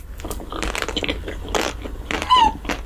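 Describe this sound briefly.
Close-miked eating sounds of chocolate desserts: irregular crisp crunches and crackles of a chocolate-coated ice cream bar's shell, along with wet chewing.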